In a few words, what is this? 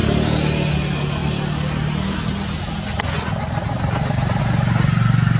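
engine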